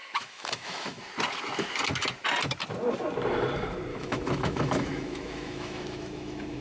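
Audi A4 B8's 2.0 TDI four-cylinder diesel being started: a run of clicks and knocks, then the engine catches about three seconds in and settles into a steady idle.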